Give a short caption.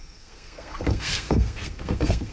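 Water splashing and sloshing at the side of a fishing kayak in a few short surges, as a small hooked chain pickerel is reeled in to the hull.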